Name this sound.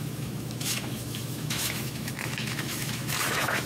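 book page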